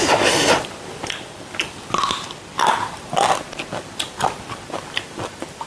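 Close-up eating of raw lalapan vegetables: several crunchy bites and chewing, with sharp wet mouth clicks in between.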